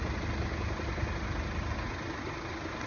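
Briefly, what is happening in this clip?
Steady low rumble of an idling vehicle engine.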